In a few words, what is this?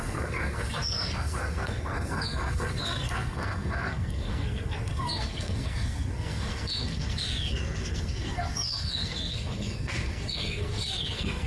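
birds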